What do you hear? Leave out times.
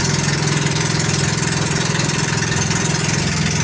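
Outrigger boat's engine running steadily under way, a loud constant drone over a steady hiss of water and wind.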